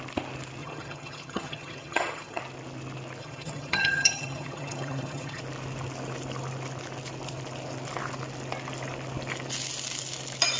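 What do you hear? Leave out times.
Chicken stew in tomato sauce simmering in a stainless steel pan.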